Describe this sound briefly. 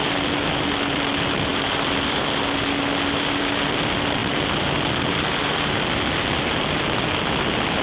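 Steady motor and wind noise heard from a camera riding on a small motorized aircraft in flight, with wind rushing over the microphone.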